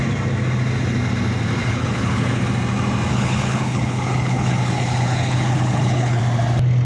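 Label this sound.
tank engine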